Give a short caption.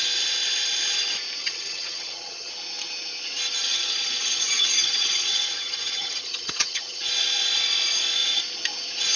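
Bandsaw running with a steady hum while its blade cuts through a wooden handle blank.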